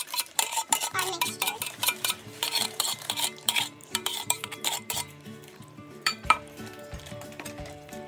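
Metal wire whisk beating a thick, wet cassava cake batter in a plastic bowl, its wires clicking and scraping against the bowl in quick strokes. The clicks come thick and fast at first and thin out later, with one sharper knock about six and a half seconds in.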